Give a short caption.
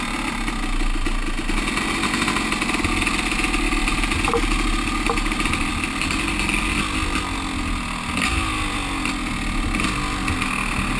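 Yamaha YZ250 two-stroke dirt bike engine running under the rider, revving up and easing off as it pulls away and rides along the street.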